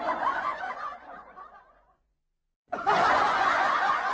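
Crowd laughter from a canned laugh track. It fades out about two seconds in, drops to dead silence for about a second, and starts again sharply about three seconds in.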